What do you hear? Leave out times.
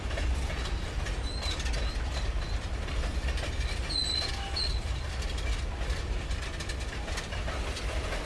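Loaded freight cars rolling past on steel wheels, clicking steadily over the rail joints.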